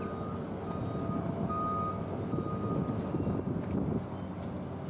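Reversing alarm beeping about once a second over the steady drone of diesel harbour machinery, with a few knocks in the middle.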